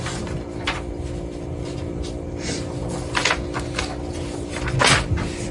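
Sheets of paper being handled and leafed through at a desk: a few brief rustles, the loudest about four and a half seconds in, over a faint steady hum.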